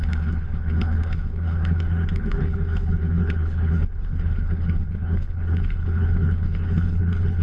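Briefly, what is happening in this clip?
Motorcycle engine running steadily while riding, heard close up.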